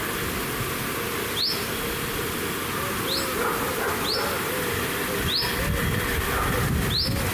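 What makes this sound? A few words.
bird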